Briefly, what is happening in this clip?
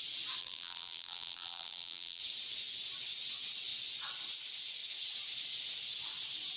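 A chorus of summer cicadas singing in the trees: a dense, steady, high buzzing drone that holds without a break.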